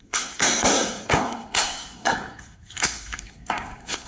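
Hard plastic popsicle-shaped case being handled and prised open: a run of about eight sharp clicks and taps, loudest in the first two seconds and growing fainter.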